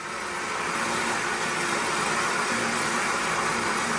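Live-concert audience applause from a 1967 record, played back over hi-fi loudspeakers, fading in at the start and then holding steady as a dense clatter of clapping.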